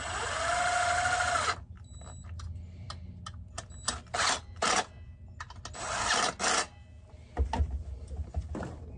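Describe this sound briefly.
Cordless drill/driver running in trigger pulls on a chainsaw.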